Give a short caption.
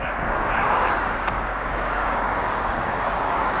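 Steady rumble of an approaching Florida East Coast diesel freight locomotive, still some distance off, with a constant low hum beneath.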